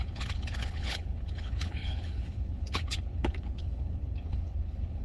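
Steady low hum of a parked vehicle's engine and air conditioning running, with a few faint clicks and rustles as food is handled.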